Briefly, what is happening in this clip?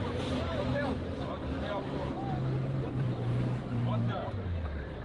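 Off-road 4x4's engine revving under load as it crawls through a sandy trench.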